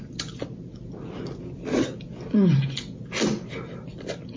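Close-miked mouth sounds of eating: soft chewing clicks, a couple of short falling hums of enjoyment, and a sip from a spoon about three and a half seconds in.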